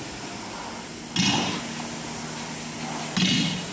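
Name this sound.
barbell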